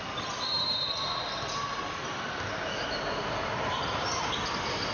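Basketball game play on an indoor court: the ball bouncing, short high squeaks from sneakers on the hardwood, and crowd noise echoing in the gym.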